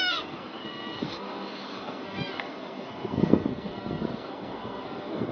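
Two short mewing calls about two seconds apart, each a brief arching whine. Faint high beeps repeat in the background, and a few low knocks come near the middle.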